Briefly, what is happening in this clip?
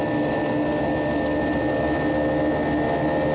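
Airliner cabin noise during the climb after takeoff: a steady rush of jet engine and airflow noise heard inside the cabin.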